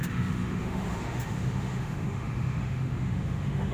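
A steady low hum from a running motor, with a faint click or two near the start.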